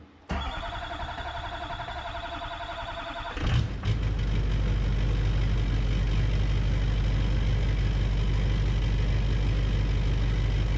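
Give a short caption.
Chevrolet Duramax 6.6-litre V8 turbodiesel started after its head gasket replacement.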